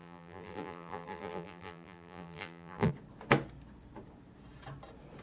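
Scattered small clicks and taps of metal and plastic as a FireWire expansion card and its bracket are seated in a slimline PC case. A few sharper clicks come near the middle.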